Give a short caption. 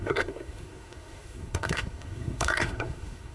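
Screwdriver working the screws inside a bread maker's metal pan chamber: scattered sharp clicks and taps of metal on metal, with a couple of longer stretches of grinding as the screws are turned out.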